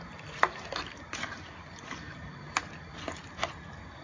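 Plastic spoon stirring raw potato chunks and chillies in water in a cooking pot: light sloshing with several short knocks of the spoon against the pot and potatoes, the loudest near the end.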